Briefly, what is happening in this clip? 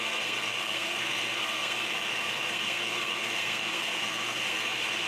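Metal lathe running steadily, spinning a starter-motor armature while a final cleanup pass is taken over it.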